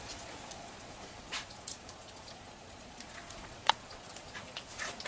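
Wood fire in a wood-fired oven crackling faintly: a few scattered pops over a low hiss, the sharpest about three and a half seconds in.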